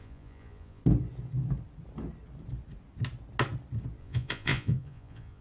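Plastic snap-fit clips of a 2017 Nvidia Shield Pro's bottom cover popping loose as fingernails pry along the seam: one sharp pop about half a second in, then a string of lighter clicks in the second half as the cover comes free.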